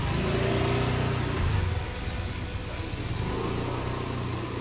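A steady low engine hum under busy street noise.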